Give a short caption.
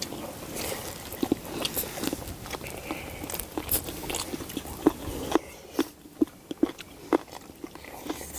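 Close-up eating sounds: people chewing braised spicy chicken, with many short clicks and taps of chopsticks and bowls.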